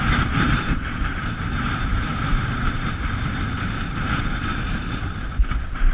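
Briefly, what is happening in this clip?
Strong wind buffeting the microphone: a continuous low rumble with repeated sharp gusts.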